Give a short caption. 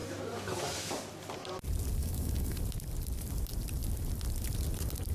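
Hands rubbing and handling bare skin during an arm and hand massage.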